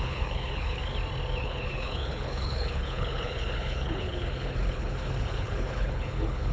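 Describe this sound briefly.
Electric RC buggy's brushless motor whining.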